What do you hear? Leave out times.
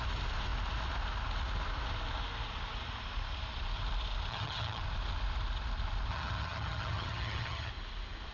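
Adventure motorcycle underway on a paved road.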